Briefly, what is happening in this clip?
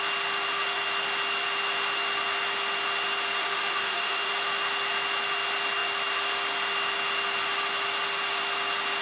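Vacuum cleaner running steadily: a constant motor whine over a loud, even rush of air, with no change in speed.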